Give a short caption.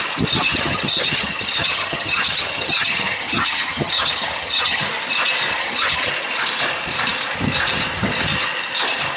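High-speed paper cup making machine running.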